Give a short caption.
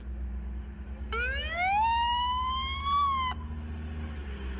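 Low rumble of vintage vehicle engines running.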